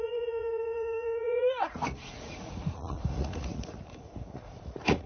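A small electric motor whines at one steady pitch for about two seconds, then drops in pitch and cuts off. A rustling noise follows, with a single sharp click near the end.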